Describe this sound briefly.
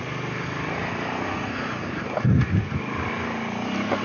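Kawasaki Brute Force 750 ATV's V-twin engine running steadily.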